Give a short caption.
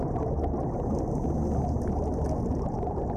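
Muffled, steady underwater rumble of water noise picked up by the camera in its housing.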